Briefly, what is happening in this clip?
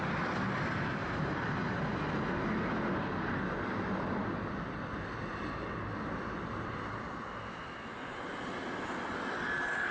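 Boeing 737-500's CFM56 jet engines at takeoff thrust as the airliner climbs out overhead.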